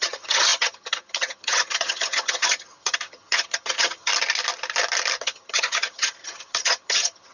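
Plastic makeup compacts clacking against each other and against a clear plastic storage box as they are shuffled and packed in upright by hand: a rapid, irregular run of light clicks and knocks.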